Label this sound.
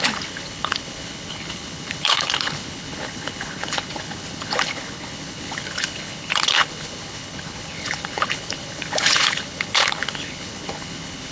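water splashing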